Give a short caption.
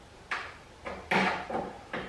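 Irregular clicks, knocks and rattles of a lawn mower's metal handle and its wing nut being handled and threaded onto a carriage bolt by hand, with a few louder knocks.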